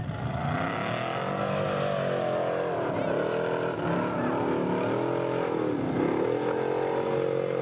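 Formula Offroad hillclimb buggy's engine revving hard on a steep sand climb, the pitch dipping sharply about two and a half seconds in and again about five and a half seconds in, then climbing back each time.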